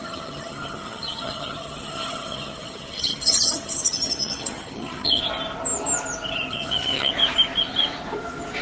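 Small birds chirping: a burst of high, quick chirps about two and a half seconds in, followed by a fast run of repeated notes, over a faint steady background hum.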